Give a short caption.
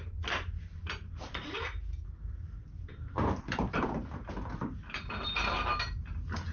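Metal weight plates being handled.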